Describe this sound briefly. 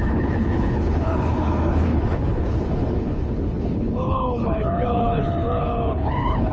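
Heavy wind rushing over the microphone and the rumble of a steel roller coaster train running at speed through drops, inversions and turns. Riders yell and scream over it in several bursts.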